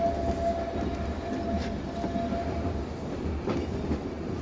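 Carriages of the Furka steam railway rolling along the track: a steady low rumble with rattling of wheels and running gear. A thin, steady squeal of the wheels on the curve runs for about the first three seconds, and there is a single knock near the end.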